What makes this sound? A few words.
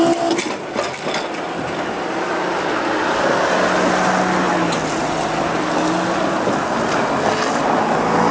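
level crossing barrier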